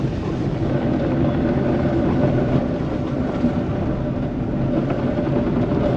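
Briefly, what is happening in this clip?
Car driving slowly on a rough dirt track, heard inside the cabin.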